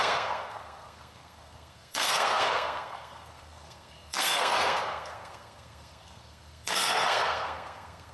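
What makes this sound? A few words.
pistol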